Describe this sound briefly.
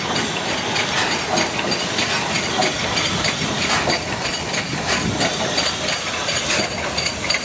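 LMS Princess Coronation class steam locomotive 46233 'Duchess of Sutherland' running slowly along a station platform, with a steady hiss of steam and wheels clicking over the rail joints, growing louder as it draws close.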